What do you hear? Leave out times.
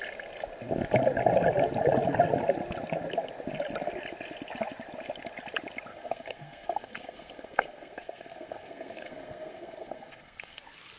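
Muffled underwater sound of a swimming pool picked up through an action-camera housing.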